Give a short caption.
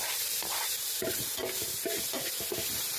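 Chopped tomato dropping into hot oil with frying onions, setting off a sizzle that jumps up as it goes in.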